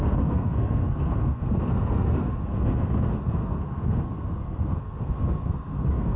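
Low, steady rumble of a moving vehicle, with wind buffeting the microphone.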